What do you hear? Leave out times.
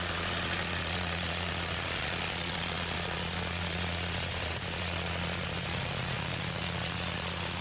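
Tractor engine running steadily at a constant speed, driving a generator: an even engine drone with no change in pace.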